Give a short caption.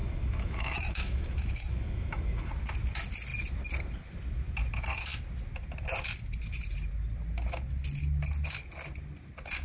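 Steel bolts clinking and tapping against the aluminium valve body of a CVT transmission as they are set in by hand.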